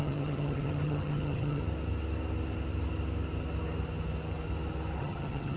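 Steady low background hum with a faint hiss, unchanging throughout and with no distinct events.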